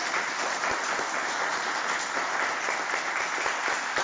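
A group of people applauding: dense, steady hand clapping that starts to die away right at the end.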